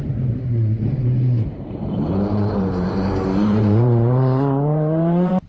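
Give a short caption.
Rally car engine revving hard as it accelerates through a gravel hairpin, its note climbing in pitch.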